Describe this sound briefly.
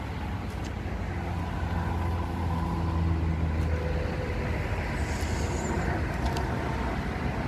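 Steady road-traffic rumble from passing vehicles.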